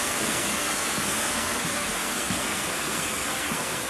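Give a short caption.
Steady rush of water cascading down a tiered rockwork waterfall, slowly fading. A few soft taps come through now and then.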